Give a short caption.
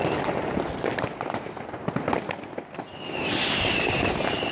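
Fireworks and firecrackers going off: a dense run of crackles, pops and bangs.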